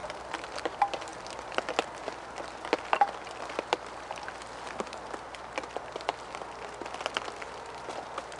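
Rain falling, with drops striking surfaces close by in many irregular ticks over a steady hiss.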